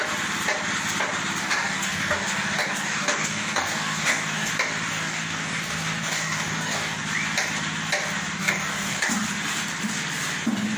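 An engine running steadily, with repeated sharp knocks, about two a second, over it and a few louder ones near the end.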